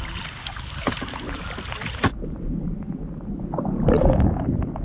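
River water splashing and lapping right at the microphone. About two seconds in, the sound turns abruptly muffled as the camera goes underwater, leaving a low rumble with scattered clicks and knocks that get louder near the end.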